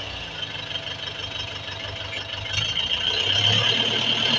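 Tractor engine running steadily, growing louder about three seconds in.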